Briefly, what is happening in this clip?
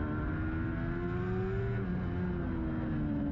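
Racing motorcycle engine running steadily at moderate revs, its pitch slowly rising and falling with the throttle.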